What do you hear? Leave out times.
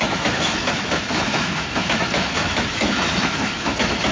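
Passenger coaches of an express train rolling past close by, their wheels clicking rapidly and continuously over the rail joints.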